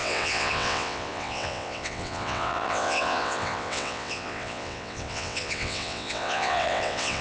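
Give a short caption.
Badminton doubles rally in a large sports hall: short sharp racket strikes on the shuttlecock and court shoes squeaking on the wooden floor, with players' shouts and voices in the hall.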